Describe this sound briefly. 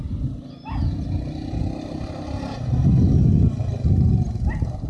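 Honda FourTrax 420 ATV's single-cylinder four-stroke engine running as the quad is ridden across dirt.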